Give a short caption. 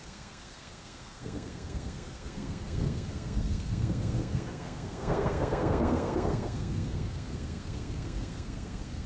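Thunder rolling several times over steady rain.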